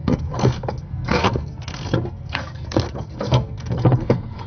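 Pickup engine being turned over slowly by hand with a wrench: irregular clicks and scrapes, with short hissing spurts as water is forced out of the cylinders through the open spark-plug holes. The water got into the engine when a fuel fire was put out.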